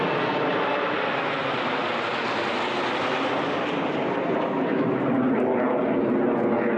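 Formation of jet aircraft flying overhead, a steady engine roar that swells louder near the end.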